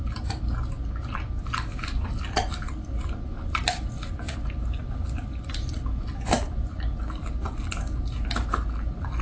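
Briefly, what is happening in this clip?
A Jindo dog chewing a dried elephant-fish treat: slow, irregular crunches and clicks of the jaws over a steady low hum.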